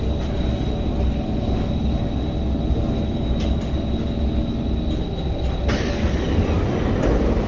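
Stationary SMRT C151 train at a platform with its doors open: a steady low hum and rumble with a thin high tone. About six seconds in, a sudden louder noisy sound starts as the doors close.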